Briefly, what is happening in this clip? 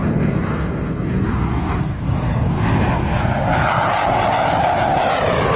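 CF-18 Hornet's twin General Electric F404 turbofan engines on a flyby.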